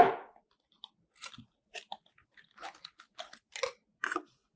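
Cardboard packaging handled by hand: a short loud scrape just after the start as a small box is pulled from its tray, then light taps, clicks and rustles as the box is opened and a coiled charging cable is taken out.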